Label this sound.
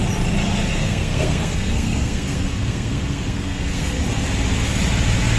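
background noise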